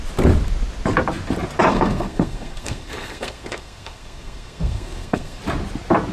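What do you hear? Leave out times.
Irregular wooden knocks and clunks with some scraping, as a cut board is handled and set in place.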